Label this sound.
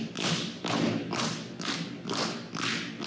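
footsteps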